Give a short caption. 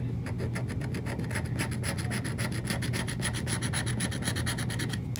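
A lottery scratch-off ticket being scraped with a green scratcher tool. The coating is rubbed off in quick, rapid back-and-forth strokes.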